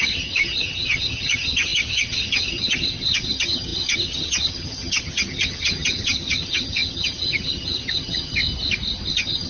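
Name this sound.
chirping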